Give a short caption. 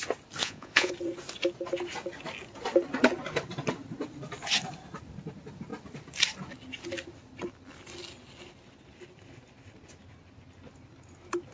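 Needle-nose pliers clicking and scraping on a valve's metal bracket as it is pried and twisted loose from a rubber intake hose.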